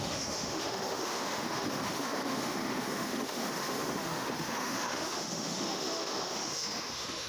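Steady rushing of wind buffeting the microphone mixed with snow sliding and scraping under a rider going downhill.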